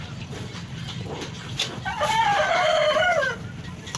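A rooster crowing once, a long call of about a second and a half starting about two seconds in.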